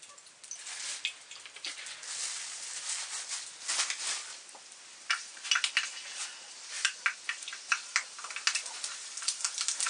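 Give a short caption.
Seeds frying in hot oil in an iron pan over a wood fire.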